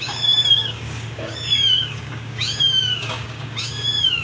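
Young, hungry kitten mewing four times in high-pitched cries, each rising and then falling in pitch.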